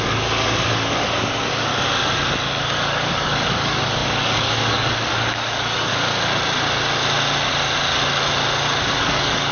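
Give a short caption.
Gas snowblower engine running steadily while clearing snow, with scattered short knocks over the engine.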